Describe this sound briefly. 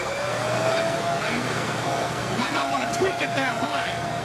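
Blower door fan switched on with a click.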